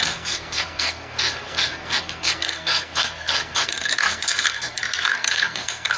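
Aerosol toner can sprayed in quick repeated spritzes, several short hisses a second, feathering colour lightly onto a wood touch-up.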